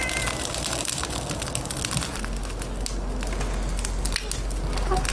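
Thick, starch-thickened sauce being poured over a braised pork hock on a plate, heard as a steady fine crackling with many small scattered clicks.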